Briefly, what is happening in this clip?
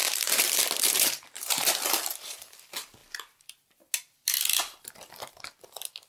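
Cardboard box and paper packaging being opened and handled.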